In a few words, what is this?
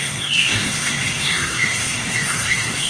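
animal call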